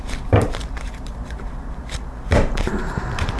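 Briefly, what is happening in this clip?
A small deck of divination cards being shuffled by hand: a run of soft card clicks and slaps.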